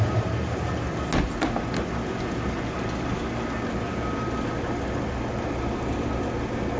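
1931 Frigidaire refrigerator's compressor running with a steady low hum while the unit refrigerates. Two sharp clicks come about a second in.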